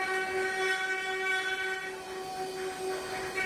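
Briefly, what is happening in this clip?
Spindles of an eight-head, four-axis CNC router running with a steady high whine while carving wood.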